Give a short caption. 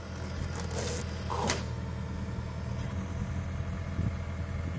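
Tractor and KUHN SW 4014 AutoLoad bale wrapper running while wrapping a round bale in film.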